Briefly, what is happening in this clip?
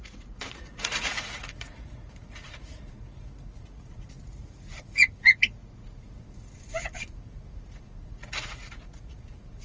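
Dry cattail leaves crackling and rustling as they are handled and woven by hand, in irregular short crackles.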